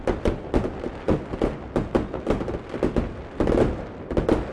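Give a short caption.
Many fireworks going off at once: rapid overlapping bangs, pops and crackles.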